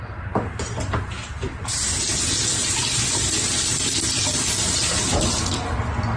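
Kitchen sink tap turned on about one and a half seconds in, water running and splashing into the basin for about four seconds, then easing to a weaker flow near the end. A few light knocks come just before it.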